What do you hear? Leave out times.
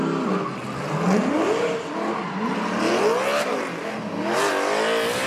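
V8-engined Nissan Skyline 'Hakosuka' drifting: the engine revs up and down again and again over tyre squeal.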